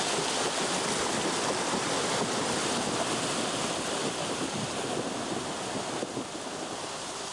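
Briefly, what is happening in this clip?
River water rushing and splashing around a car as it fords a river.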